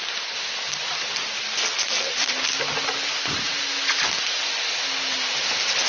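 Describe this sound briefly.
Crinkling and rustling of self-adhesive abrasive paper sheets being peeled, laid on a glass plate and smoothed down by hand, in short scattered bursts.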